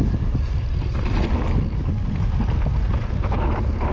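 Mountain bike rolling over a loose stony dirt trail: a steady low rumble of wind buffeting the rider's action-camera microphone, with tyres crunching on gravel and the bike rattling over the stones.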